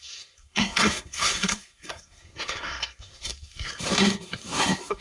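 Irregular soft clunks and scraping at an open oven: a metal baking sheet and the oven rack being handled.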